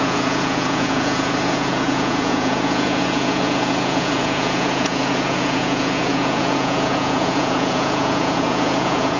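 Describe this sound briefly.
Electric motor and hydraulic pump of a 9-ton vertical log splitter running steadily with a mains hum while the ram is worked.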